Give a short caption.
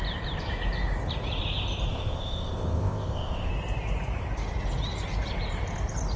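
Many birds chirping and trilling one after another throughout, over a steady low background rumble.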